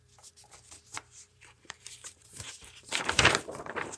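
A sheet of paper rustling and crinkling as a folded letter is unfolded and opened out, in small scattered rustles with a louder crinkle about three seconds in.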